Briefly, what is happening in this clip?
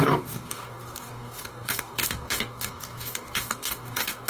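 A deck of tarot cards being shuffled by hand: uneven runs of quick swishes and card clicks, some sharper than others, with short pauses between.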